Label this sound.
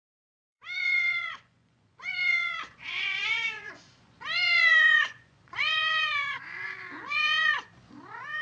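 cat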